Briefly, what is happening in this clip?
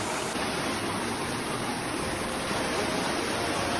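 Water rushing steadily down a rocky waterfall cascade.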